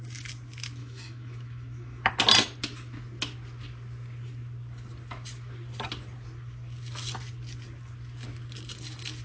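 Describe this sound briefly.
Light clicks and taps of peppers being split and deseeded by hand on a wooden cutting board.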